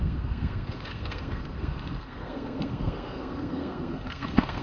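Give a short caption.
Mountain bike riding over a dirt trail: steady tyre and ride rumble with the bike rattling over bumps, and a few sharp knocks.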